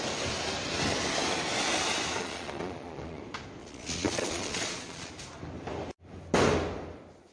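Ground fountain firework (flower pot) hissing loudly as it sprays sparks, weakening after about three seconds. After an abrupt break, a loud thud comes about six and a half seconds in and dies away.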